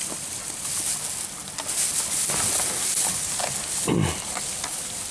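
Cameroon sheep feeding in dry hay: a steady crackling rustle of hay being nosed and pulled, with small clicks of chewing. About three and a half seconds in comes a short, loud sound falling in pitch, and a sharp click near the end.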